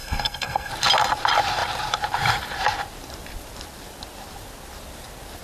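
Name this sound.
handling noise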